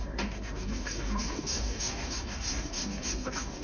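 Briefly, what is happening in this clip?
Hand nail file rasping back and forth across an acrylic toenail in many quick, repeated strokes, shaping the tip.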